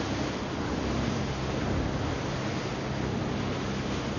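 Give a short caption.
A Fairline Targa 52 motor yacht's engines drone steadily as it runs past at speed, over the rush of its bow spray and wake, with wind buffeting the microphone.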